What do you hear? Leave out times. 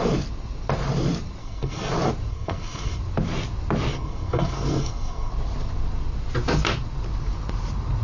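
Paper being handled, smoothed and creased by hand on a cutting mat.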